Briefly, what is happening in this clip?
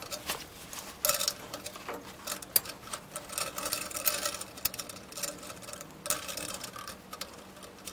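Scattered light clicks, taps and scrapes of short steel exhaust-tube pieces being handled and fitted together by hand, with a few sharp metallic snaps as small welding magnets go onto the tube.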